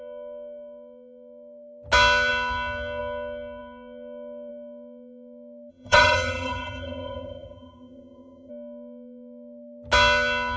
Le Bourg, Longny les Villages, France - Maletable - Église Notre Dame de la Salette
Maletable (Orne)
Église Notre Dame de la Salette
Tintements